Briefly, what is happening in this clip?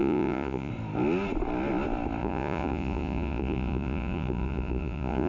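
Motocross dirt bike engine revving hard through a practice lap, its pitch climbing and dropping again and again as the throttle opens and closes.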